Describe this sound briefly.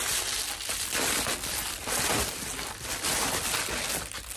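Plastic packaging crinkling and rustling as a package is unwrapped by hand.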